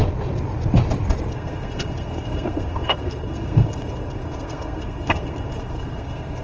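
Pigeons cooing steadily, with a few short clicks and taps from hands peeling boiled potatoes over a steel plate.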